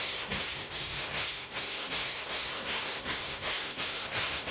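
Hand sanding a boat hull with 40-grit paper on a longboard: steady back-and-forth strokes, about three a second.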